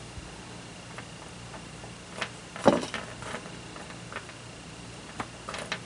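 Small metal screws clicking against each other and the paper as fingers sift through a pile of them: a handful of light, separate clicks, the loudest about three seconds in, with a small cluster near the end.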